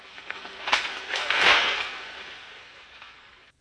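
Crash of a bromeliad plant falling through the forest: a sharp snap about a second in, then a rustling, crackling swell that peaks and dies away, cut off abruptly just before the end. The fall destroys the crab's bromeliad home.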